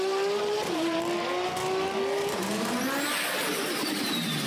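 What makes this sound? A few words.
car engine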